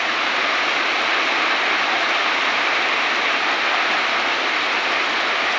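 Heavy tropical rain pouring down on banana leaves and undergrowth, a steady, dense hiss with no thunder.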